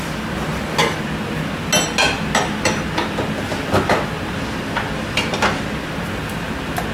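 Metal clicks and clinks as an attachment is fitted onto a stand mixer's shaft above a stainless steel bowl, the loudest knocks ringing briefly about one and a half seconds in, over a steady low hum.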